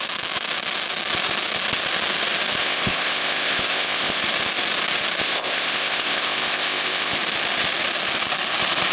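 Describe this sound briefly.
Royal Hurricane cone ground fountain firework burning: a loud, steady hiss of spraying sparks with many sharp crackles throughout.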